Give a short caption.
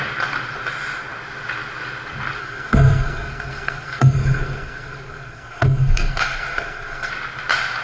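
Ice hockey warm-up shots: sharp knocks of sticks striking pucks and pucks hitting the goalie, the net and the boards, a dozen or more scattered through.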